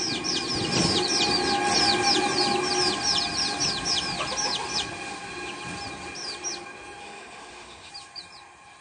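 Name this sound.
bird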